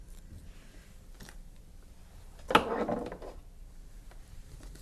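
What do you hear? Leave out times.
Scissors snipping off a row of rhinestone mesh trim, with small clicks and rustling as the trim and craft pieces are handled.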